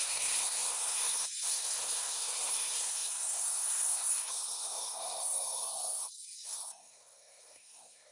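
Angle grinder with an abrasive disc grinding down weld build-up on a forged steel hammer head, the motor's whine dipping and wavering as the load changes. About two-thirds of the way through it comes off the work and the sound drops to a much quieter whine.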